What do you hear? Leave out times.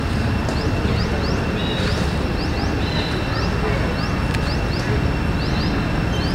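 Outdoor ambience: a steady noise bed with many short, quick high chirps scattered throughout, over a faint steady high whine.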